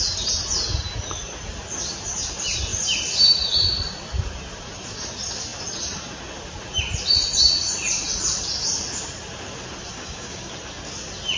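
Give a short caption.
Birds calling.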